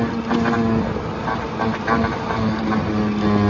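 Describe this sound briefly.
A moped's small engine running under way, recorded on a phone with heavy wind rush on the microphone.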